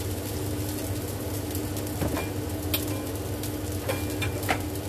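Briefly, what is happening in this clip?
Cooked rice frying in a hot pan: a steady sizzle with scattered pops and crackles, over a steady low hum.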